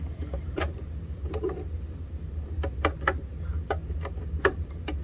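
Scattered light clicks and taps, a few seconds apart and uneven, as fingers and nails handle the thread at a Singer sewing machine's needle and presser foot while rethreading it, over a faint low hum.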